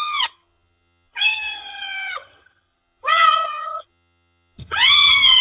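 Domestic cat meowing: four separate meows, the last one longest and loudest, each rising and then falling in pitch.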